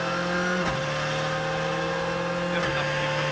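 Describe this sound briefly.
Skoda Fabia R5 rally car heard from inside the cabin, its turbocharged 1.6-litre four-cylinder engine accelerating hard through the gears. The engine note climbs and drops back sharply with each of four upshifts.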